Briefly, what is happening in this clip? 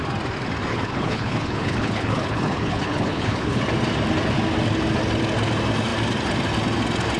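ČD class 749 diesel locomotive running past with its passenger train, its engine drone growing louder as it approaches.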